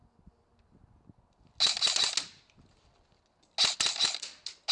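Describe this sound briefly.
An airsoft gun firing three short full-auto bursts of rapid sharp cracks.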